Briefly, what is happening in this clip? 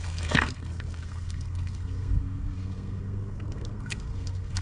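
Water splashing and pouring off a long-handled crab landing net as it is scooped through shallow water and lifted.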